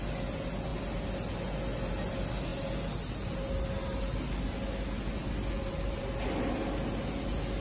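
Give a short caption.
CNC plasma cutter arc hissing steadily as it cuts steel box-section tube.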